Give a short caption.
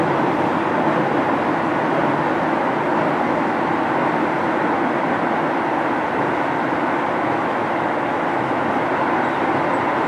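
Keio 7000 series electric train running at a steady speed, heard from inside motor car DeHa 7271: a continuous rumble of wheels on rail and traction equipment.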